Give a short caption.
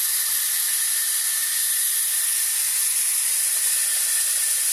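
Belt-driven band sawmill running without cutting.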